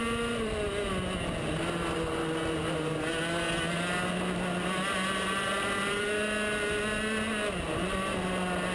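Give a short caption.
Onboard sound of a 125cc two-stroke TaG racing kart engine under hard acceleration.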